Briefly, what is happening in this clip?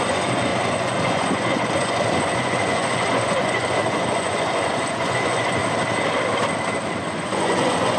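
Rail-mounted golf cart running along railway track.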